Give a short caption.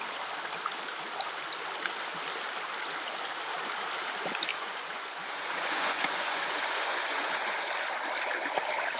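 Shallow river running over stones, a steady rush that changes abruptly a few times.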